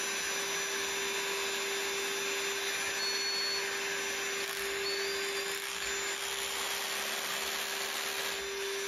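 Ryobi SDS hammer drill boring a small pilot hole into a lime-plastered wall, with a vacuum dust extractor running at the bit. Steady whirring noise at an even level with a constant hum, which cuts off suddenly near the end.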